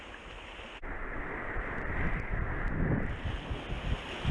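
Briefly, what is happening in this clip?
River whitewater rushing around a kayak running rapids, with wind buffeting the action camera's microphone in low gusts.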